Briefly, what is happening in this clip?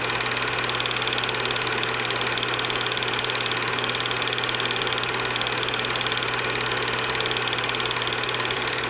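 8mm film projector running steadily: motor hum with the mechanical whir of the film transport.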